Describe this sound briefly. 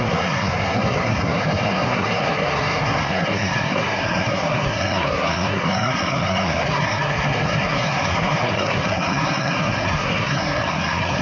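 Rice combine harvester running steadily, its engine and machinery giving a continuous, unchanging hum.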